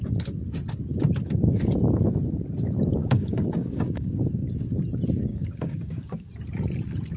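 Steady low rumble of wind on the microphone over open water, with scattered light knocks and rustles from a fishing net being handled and paid out over the side of a small boat.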